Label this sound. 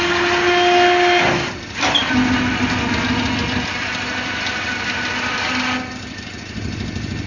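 hydraulic pump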